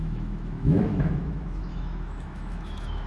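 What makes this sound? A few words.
vehicle engine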